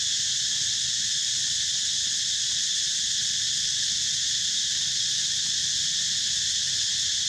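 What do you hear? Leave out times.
A dense chorus of insects shrilling steadily, high-pitched and unbroken.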